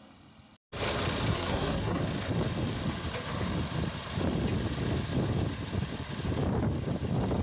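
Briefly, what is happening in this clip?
A tractor engine at full throttle, heard at a distance, pulling a trolley loaded with sand up a slope.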